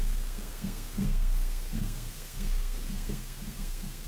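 Footsteps on a wooden pulpit floor and steps, heard through the pulpit microphone as irregular dull low thuds, over a steady low hum.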